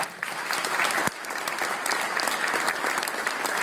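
Audience applauding: dense, continuous clapping that starts at once, with a few sharp single claps close to the microphone standing out.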